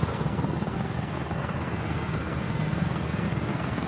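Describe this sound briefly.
Several turbine helicopters running close by, rotors turning for takeoff: a steady, dense rotor and engine noise with a thin high turbine whine on top.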